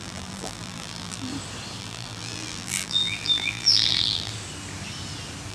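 Wild birds singing over steady outdoor background noise: about two and a half seconds in, a high held whistle, then a buzzy trill that falls in pitch, with a few shorter chirps.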